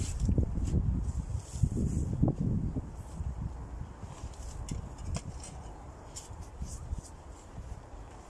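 Handling noise while potting a young fig tree: irregular low bumps and scuffs for the first few seconds, then quieter, with a scattered few light clicks and knocks as a spade is picked up.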